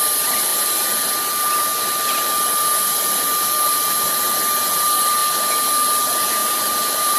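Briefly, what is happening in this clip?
CNC router spindle running steadily while its bit engraves lines into an MDF sheet: a constant high-pitched whine over a steady hiss.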